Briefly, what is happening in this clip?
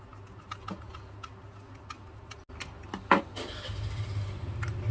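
Scattered small clicks and taps of a plastic circuit breaker case being put back together by hand.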